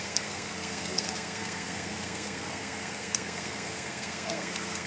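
Hot oil sizzling faintly under semiya-coated potato cutlets shallow-frying in a pan, with small scattered pops, over a steady low hum.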